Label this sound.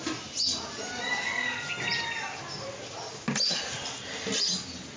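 water pouring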